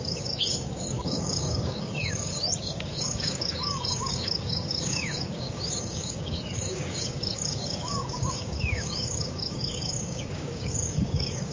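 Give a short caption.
Outdoor ambience of insects trilling in rows of rapid, high-pitched pulses, with occasional short, falling chirps.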